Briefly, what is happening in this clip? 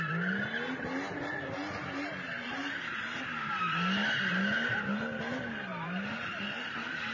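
A car drifting with its tyres screeching continuously, while the engine revs rise and fall over and over as the throttle is worked.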